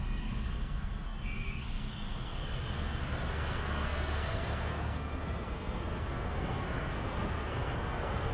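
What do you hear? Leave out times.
Steady road and traffic noise from a car driving through city streets, with a heavy low rumble of wind on the microphone.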